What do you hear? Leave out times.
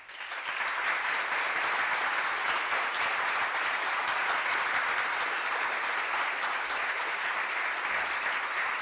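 Applause: many hands clapping steadily.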